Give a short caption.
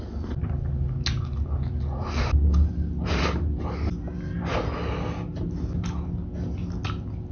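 Loud, steady air-conditioner hum with a low drone, over close-miked chewing and mouth clicks.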